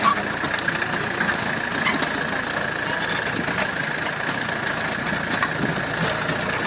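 Jeep engine running steadily as the jeep drives along a rough dirt track, heard from inside the open vehicle, with scattered small knocks and rattles.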